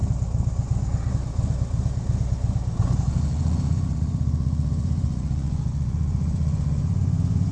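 2014 Harley-Davidson Ultra Limited's V-twin engine idling with an uneven lope, then settling into a steady, even run about three and a half seconds in as the bike rolls forward in low gear.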